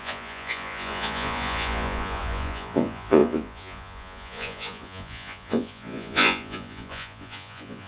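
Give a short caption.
Metal grill tongs and a spatula scraping and clinking against a cast-iron Dutch oven while baked pears are lifted out.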